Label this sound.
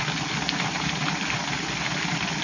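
waterfall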